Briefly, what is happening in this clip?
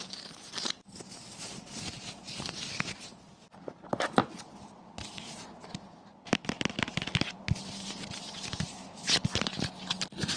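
Close-miked handling of a MacBook Air's paper packaging: the paper documentation sleeve, its card inserts and the sticker sheet rustling, crinkling and sliding against each other, with small taps and scrapes in quick succession.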